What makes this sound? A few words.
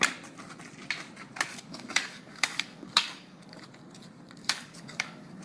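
swords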